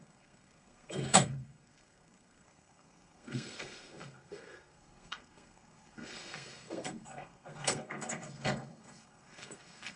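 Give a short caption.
Scattered handling noises of small metal objects being picked up and fitted together: light clicks, taps and rustling.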